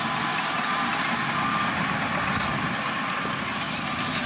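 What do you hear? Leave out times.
Diesel engine of a Shantui crawler bulldozer running hard under load as it pushes rock and soil, with a steady whine above the engine note.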